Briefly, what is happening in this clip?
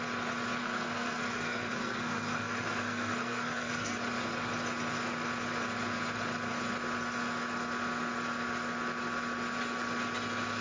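Grizzly G0705 mill/drill running at a steady speed, a steady hum and whine, while a two-flute end mill cuts a block fed slowly past it by the hand-cranked table.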